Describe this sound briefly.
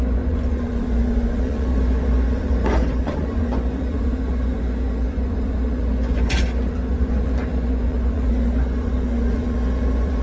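Mini excavator's diesel engine running steadily at working revs, heard from inside the cab, its pitch wavering slightly as it digs, with a few sharp knocks.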